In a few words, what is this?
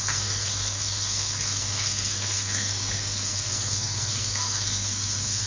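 shower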